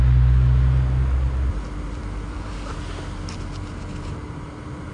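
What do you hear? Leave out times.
Backpacking canister gas stove burning steadily under a lidded pot of water.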